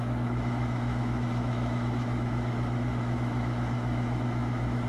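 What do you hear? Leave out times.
Hot air rework station blowing a steady stream of hot air onto a graphics card's power-connector solder joints to desolder them: a constant airflow hiss over a low, even hum.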